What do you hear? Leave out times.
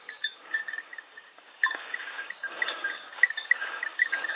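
Small bells on Segugio hunting hounds' collars jingling quickly and continuously as the dogs move about working the hare's scent, thinning out briefly a few times.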